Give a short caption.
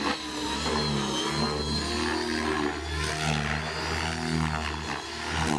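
Radio-controlled aerobatic helicopter flying stunts: a steady drone of its motor and spinning rotors, with a high whine that wavers up and down in pitch as it manoeuvres.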